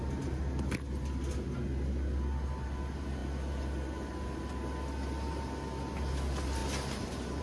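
Steady, loud engine and propeller drone inside the cabin of a hurricane hunter aircraft, with a thin steady whine, and sharp knocks and rattles as the aircraft is thrown about by turbulence, one about half a second in and several more near the end.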